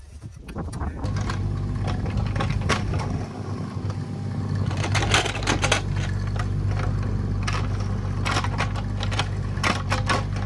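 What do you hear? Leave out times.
Mini excavator digging a trench: its engine runs steadily while the bucket scrapes and clicks through dry soil and stones, with busier clusters of scraping now and then.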